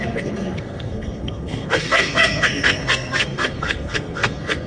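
A person laughing in a fast run of short bursts, faint at first and much louder from about two seconds in.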